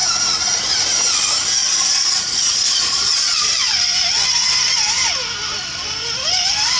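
Electric motor and gear drive of a radio-controlled scale crawler truck whining as it crawls over dirt, the pitch rising and falling with the throttle.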